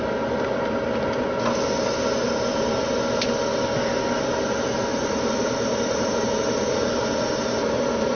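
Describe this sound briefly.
Compressed air hissing steadily from an air line fed into a spark-plug hole of a Chevy 7.4 L V8, which holds the valves shut while the seals are changed.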